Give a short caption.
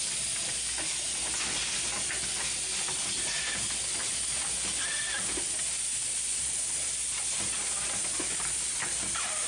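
Automatic soap filling and pump-capping machine running: a steady high hiss under a low hum, with frequent irregular clicks and clacks from the moving mechanism.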